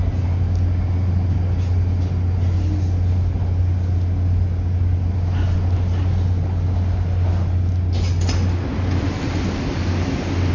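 Moscow Metro train heard from inside the car as it pulls into a station: a steady low hum and running noise. About eight seconds in there is a short hiss, then the hum breaks up and turns uneven as the train comes to a stop.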